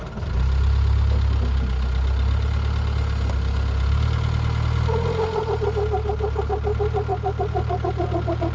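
Land Rover Defender 110's engine running under load as it crawls over rocks, growing louder about half a second in. About halfway through a pulsing whine joins it, slowly falling in pitch.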